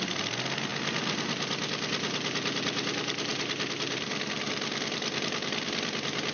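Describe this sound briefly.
Twin-engine dragster's two nitro-burning engines, running on 75% nitromethane, being started.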